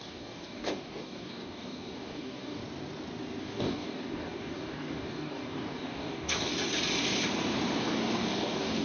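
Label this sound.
vehicle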